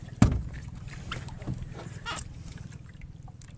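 Knocks and clicks of handling gear in a small wooden fishing boat, with one sharp, loud thump about half a second in, over a low steady rumble.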